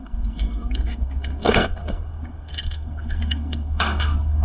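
A cardboard box being cut open with a small blade: a series of short, sharp clicks and scrapes as the blade goes through the tape and flaps, the loudest a little under two seconds in.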